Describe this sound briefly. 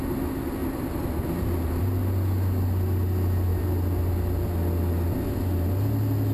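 Nissan Skyline R32 GT-R's twin-turbo RB26DETT straight-six, heard from inside the cabin, cruising at highway speed with a steady low exhaust drone through its aftermarket Mine's muffler.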